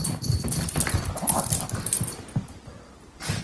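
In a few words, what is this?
pet paws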